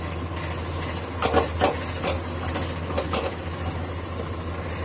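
A few light clinks and knocks of steel cookware and a kadhai being handled on a gas stove, about one and a half seconds in and again around three seconds, over a steady low hum.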